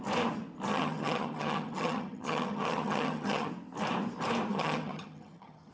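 A grey Ferguson TEF 20's four-cylinder diesel engine being cranked by its starter motor, turning over in an even rhythm of about two or three pulses a second without catching, and stopping about five seconds in. The owner puts the failure to start down to a loose starter-motor terminal and a faulty earth.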